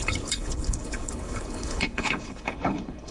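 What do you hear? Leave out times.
Irregular sharp clicks and knocks of hand tools and metal parts being handled during engine work, over a steady low hum.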